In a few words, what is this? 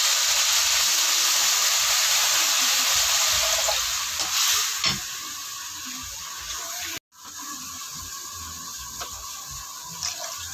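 water pouring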